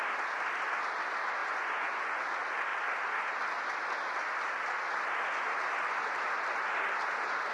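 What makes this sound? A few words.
crowd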